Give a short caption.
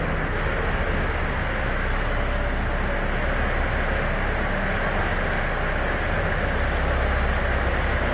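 Small forklift's engine running steadily as it drives along, heard from on board: a continuous low rumble with a wash of mechanical and rolling noise, recorded through a mobile phone's microphone.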